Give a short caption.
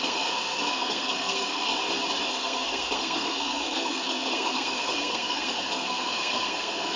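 Sawmill saw cutting through a log: a steady, even hissing noise with no breaks or changes.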